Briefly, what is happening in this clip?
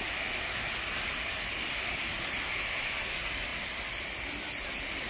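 A steady, even hiss with no separate events, strongest in the high range.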